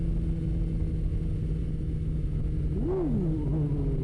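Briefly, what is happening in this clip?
Motorcycle engine running at a steady cruise under heavy wind rush on the helmet microphone, a loud whooshing.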